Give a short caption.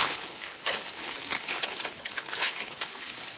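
Footsteps crunching through dry leaf litter and brushing through undergrowth, with irregular crackles of dry leaves and twigs.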